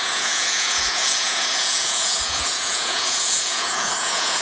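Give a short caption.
Rosebud heating torch flame hissing steadily as it heats and brazes a cast-iron steam chest casting.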